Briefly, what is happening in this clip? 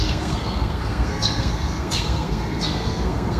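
Small birds chirping.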